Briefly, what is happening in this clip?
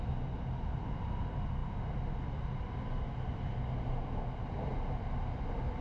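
Steady rumble of an SRT Red Line electric commuter train running along the track, heard from inside the carriage, with a faint steady whine above the rumble.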